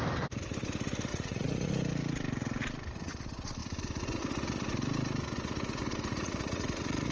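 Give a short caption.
Single-cylinder four-stroke dirt bike engine, a new 2021 Husqvarna FX350 on its break-in ride, revving up and down as it is ridden, with the engine note rising and falling all the way through.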